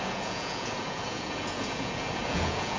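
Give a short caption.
Passenger express train running at speed, heard from on board: a steady rumble of wheels on rail mixed with rushing air.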